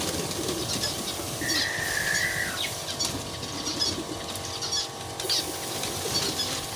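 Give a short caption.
Domestic pigeons cooing over and over, with now and then a flutter of wings as birds released from their cages flap about on the ground.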